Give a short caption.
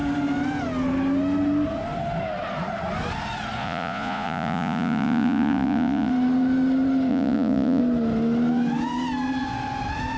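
Drift cars' engines held at high revs, the pitch rising and falling as the drivers work the throttle, with tyres squealing through a sustained tandem drift.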